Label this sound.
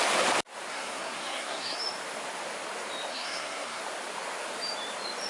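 stream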